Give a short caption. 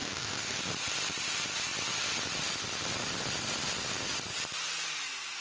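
Rotary power tool grinding and abrading rust off an old steel hacksaw frame, running steadily.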